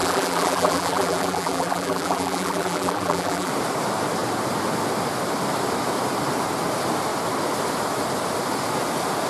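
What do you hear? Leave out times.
Very heavy tropical downpour.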